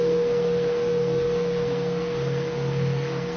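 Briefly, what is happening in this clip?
Several Tibetan singing bowls ringing together: long, overlapping sustained tones at a few different pitches.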